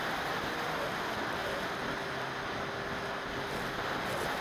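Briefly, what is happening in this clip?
Airflow rushing over the microphone of a small FPV aircraft's onboard camera in flight, with a faint motor and propeller whine underneath that drops in pitch a couple of times.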